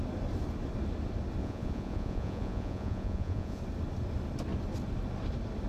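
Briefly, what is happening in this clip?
A car driving, with steady road and engine rumble and scattered light clicks and ticks.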